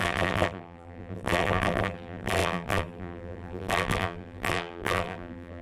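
Hands drumming on a wooden tabletop and the curved metal sheet lying on it: sharp knocks, mostly in pairs about once a second.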